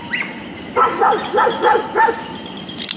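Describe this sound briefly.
Crickets and other night insects chirring steadily in a high, thin band.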